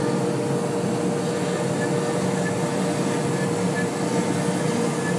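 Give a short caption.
MultiCam 3025R CNC router's 7.5 HP, 32,000 rpm spindle running while its bit carves high-density urethane sign foam at a 200 in/min feed.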